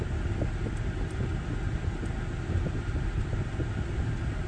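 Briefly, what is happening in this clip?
Chevrolet Tahoe's A/C blower fan blowing steadily through the dash vents, with the engine idling underneath, heard inside the cab. The freshly recharged system is running and blowing cold.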